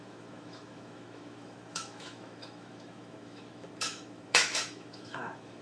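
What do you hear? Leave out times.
Cutlery clinking against dinnerware: about six sharp clinks spread out.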